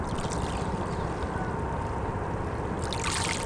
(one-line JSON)
{"title": "Lincoln Park Beach, Seattle, WA, USA - Ferry departure", "date": "2020-05-01 12:30:00", "description": "Lincoln Park Beach, ferry departure, helicopter flying overhead, leaving behind sound of waves lapping from ferry COVID-19", "latitude": "47.53", "longitude": "-122.40", "altitude": "10", "timezone": "America/Los_Angeles"}